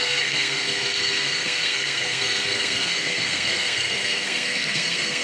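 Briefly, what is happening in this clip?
CNC router spindle driving an aggregate-head circular saw blade at full speed, a steady high whine with several held tones, the blade running free before it meets the panel.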